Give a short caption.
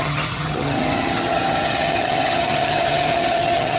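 Agrimate AM-PW165-PRO pressure washer running: a steady motor hum and pump whine over the hiss of the water jet.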